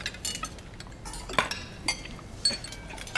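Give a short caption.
Spoons and china dishes clinking irregularly as food is served at a dinner table, some clinks leaving a short ring.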